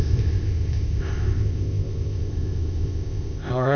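A steady low rumble with little above it. A man's voice begins near the end.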